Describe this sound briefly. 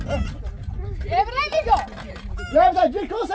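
A dog barking in short, sharp barks.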